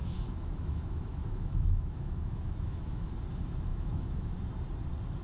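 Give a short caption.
Steady low rumble of road and engine noise inside a moving car's cabin, with a few brief louder bumps.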